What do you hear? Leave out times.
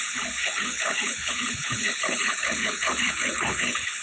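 Fountain's tall vertical water jet running: a steady hiss of spray and water falling back into the basin.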